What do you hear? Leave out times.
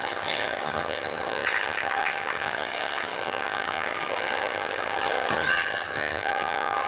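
Basketball being dribbled and bounced on a hardwood gym floor during a game, over the steady voices of spectators and players, echoing in the large gym.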